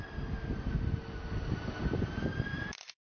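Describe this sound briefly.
China Airlines Airbus A330 jet engines on approach overhead: a loud rumble with a high whine that slowly falls in pitch.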